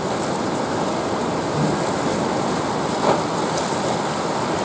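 Steady outdoor wind and sea wash, with wind rumbling on the microphone, and a few faint clicks.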